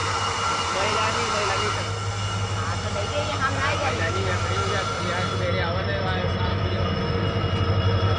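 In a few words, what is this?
diesel locomotive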